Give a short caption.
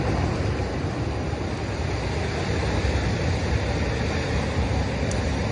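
Wind buffeting the microphone: a steady low rushing noise with a few faint ticks.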